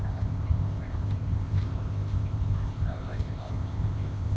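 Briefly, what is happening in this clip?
Cab interior of a 2006 IC CE300 school bus under way: its International DT466E diesel engine runs with a steady low drone over road noise.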